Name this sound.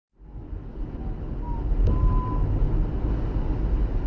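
car horn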